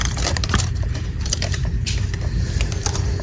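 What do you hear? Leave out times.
Plastic packaging on store merchandise crinkling and rustling as hands handle it, in irregular bursts, over a steady low hum.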